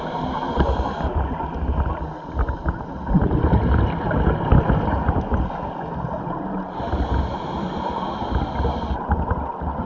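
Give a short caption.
Underwater scuba breathing.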